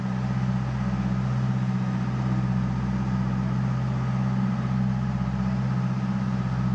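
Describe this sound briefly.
Sportfishing boat's engine running with a steady low drone while the boat moves along with lines out.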